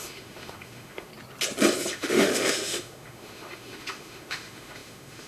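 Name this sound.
noodle slurping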